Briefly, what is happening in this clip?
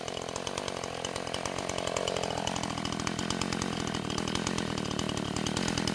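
Husqvarna 445 two-stroke chainsaw cutting through a log at full throttle.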